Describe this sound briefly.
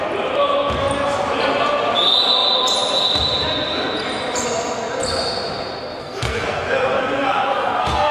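Basketball game in a large, echoing sports hall: the ball bouncing on the wooden court, with players and spectators calling out throughout.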